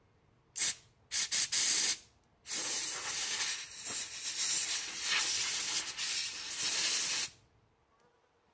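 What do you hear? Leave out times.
Aerosol can of brake cleaner spraying in hissing blasts: two short ones.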